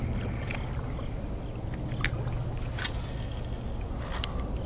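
Creek ambience: a steady high drone of insects over a low, steady rumble, with three faint clicks in the middle.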